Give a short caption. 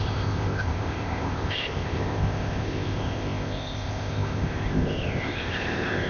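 Congested road traffic.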